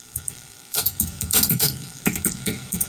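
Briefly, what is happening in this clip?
Typing on a computer keyboard: bursts of key clicks with short pauses between them, and a few lone sharper clicks.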